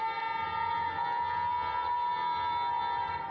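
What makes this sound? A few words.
voice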